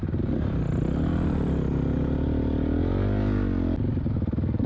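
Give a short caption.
Honda CRF450 single-cylinder four-stroke dirt bike engine riding a trail, its revs rising and falling with the throttle, with wind rushing over the microphone.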